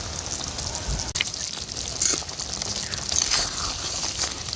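Fish curry gravy bubbling and spattering on the boil in a metal wok, a steady fine crackle. Near the end a spatula stirs through it with a few light scrapes.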